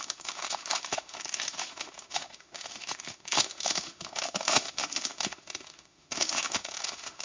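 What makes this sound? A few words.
plastic wrapper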